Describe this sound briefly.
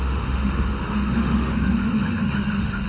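A herd of Cape buffalo moving through a muddy wallow: a steady low rumble of splashing water, mud and hooves, sensed as danger when a lion approaches.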